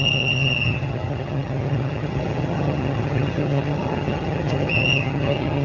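A hand whistle blown twice: one steady blast of about a second, then a short blast about four and a half seconds in. A steady low rumble runs underneath.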